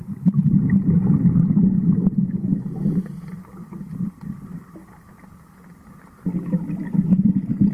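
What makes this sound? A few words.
scuba bubbles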